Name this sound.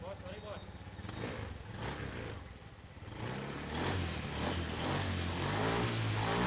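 scooter engine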